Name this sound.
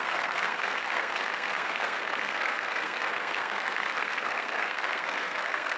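applause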